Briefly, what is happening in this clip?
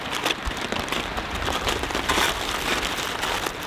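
Camp cooking gear and packaging being handled.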